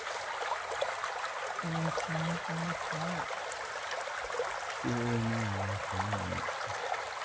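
Shallow, muddy stream flowing fast over rocks and stones: a steady hiss of running water. A person's voice is heard briefly twice, about two and five seconds in.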